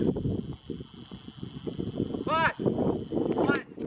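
A horse cantering on sand arena footing, its hoofbeats a run of dull, irregular thuds. A woman's voice calls out briefly at the start and twice more near the end.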